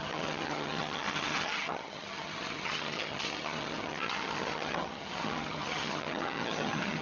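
Ice hockey practice on the rink: scattered sharp clacks of sticks striking pucks and the ice, over a steady hiss of skates scraping.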